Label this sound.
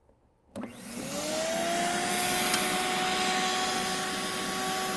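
vacuum cleaner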